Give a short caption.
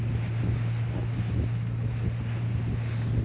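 Motorboat engine running at a steady low drone, with water rushing past the hull and wind gusting on the microphone.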